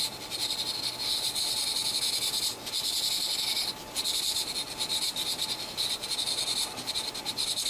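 Felt-tip marker rubbed on paper in rapid back-and-forth strokes, blending and laying in white, with a few brief pauses.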